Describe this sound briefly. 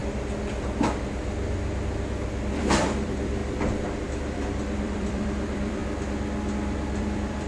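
Electric linear actuator's motor humming steadily as it slowly raises a Corvette hood.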